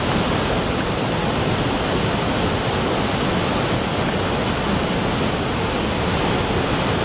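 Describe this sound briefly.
A large, high waterfall in heavy flow.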